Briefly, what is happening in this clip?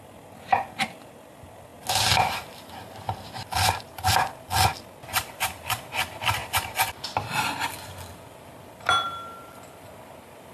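Kitchen knife chopping onion on a wooden cutting board. A few separate knocks come first.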